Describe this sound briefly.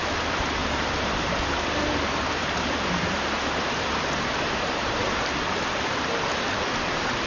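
Water rushing steadily, an even hiss that never breaks.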